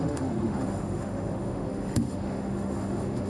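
Steady engine and road noise inside a moving road vehicle, with a steady hum underneath and one sharp click about one and a half seconds in.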